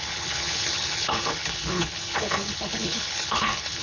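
Potato, carrot and onion chunks sizzling in a deep pan on a gas burner while two wooden spoons stir them, knocking against the pan a few times.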